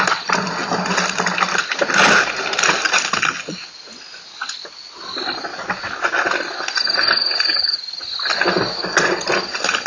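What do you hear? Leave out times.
African elephant tearing bark off a marula tree: bursts of cracking, ripping and snapping.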